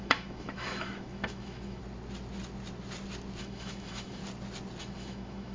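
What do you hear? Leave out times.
A sharp click.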